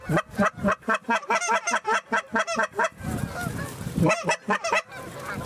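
Goose calls blown by hunters: rapid, loud honks and clucks, about five a second. They pause into fainter, more distant honking about two and a half seconds in, then start again in a short burst.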